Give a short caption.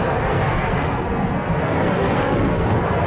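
Loud, steady jet engine noise from the Blue Angels' four F/A-18 Hornets flying in diamond formation.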